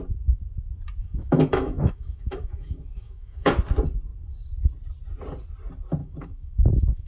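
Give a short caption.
Handling noise from a bar clamp being released and wooden boards being moved: irregular knocks, clicks and low thumps.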